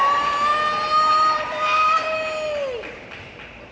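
A single high held note that slides up into pitch at the start, holds steady for about three seconds, then drops away and stops, heard over gym crowd murmur.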